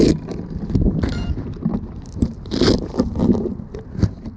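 Handling noise on a camera being moved around: cloth rubbing and scraping over the microphone in irregular crunches, with a sharp click about two and a half seconds in.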